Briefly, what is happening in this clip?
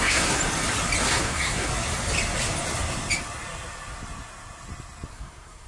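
Freight train rolling past, its wagons' wheels running on the rails with brief squeals and clicks.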